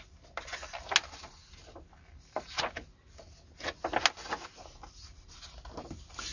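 Hardback books and a paper magazine being handled: scattered paper rustles and light knocks.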